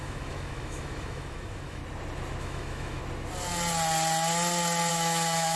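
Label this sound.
chainsaw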